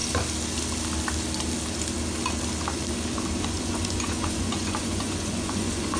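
Chopped onion sizzling in hot oil in a non-stick pot as it is stirred with a spatula: a steady frying hiss with many small scattered crackles and ticks.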